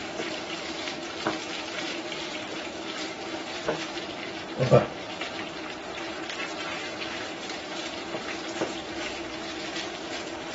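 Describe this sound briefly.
Chicken pieces frying faintly in a pan while being stirred with a wooden spoon, with a few light knocks of the spoon against the pan. A steady low hum runs underneath.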